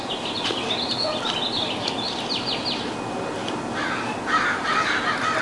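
Wild birds chirping: a quick run of short high chirps, then a lower, denser chattering in the last two seconds, over steady outdoor background noise.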